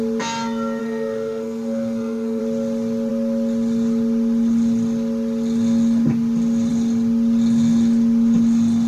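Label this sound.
church bell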